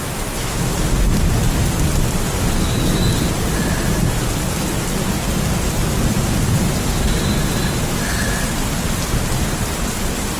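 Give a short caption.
Steady rain with rolling thunder.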